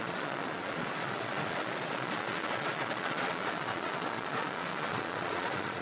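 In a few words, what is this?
rain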